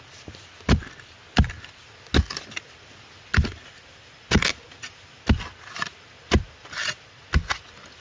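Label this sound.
digging tool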